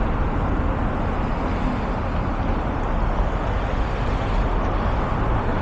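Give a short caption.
Steady traffic noise from cars driving along a city street.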